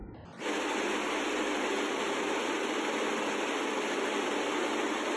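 Water spraying and splashing inside a stainless-steel deaerator tank. A duller low rumble switches abruptly, under half a second in, to a loud, steady rushing hiss.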